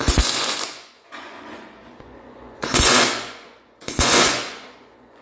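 MIG welder arc crackling in three short bursts, each under a second: short welds being laid on horseshoe steel.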